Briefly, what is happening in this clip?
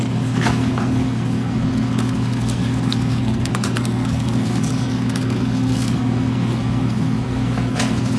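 A steady low hum of shop machinery.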